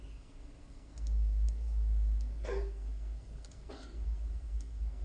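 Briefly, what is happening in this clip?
Computer mouse clicking now and then over a strong low hum.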